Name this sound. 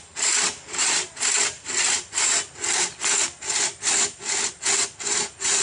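crosscut saw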